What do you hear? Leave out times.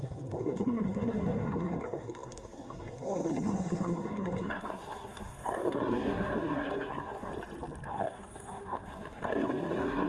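Underwater recording.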